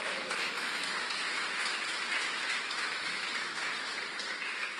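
Congregation applauding, the clapping slowly dying away near the end.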